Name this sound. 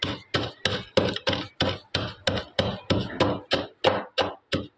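mortar and pestle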